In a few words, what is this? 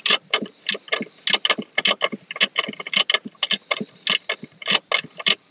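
ratchet wrench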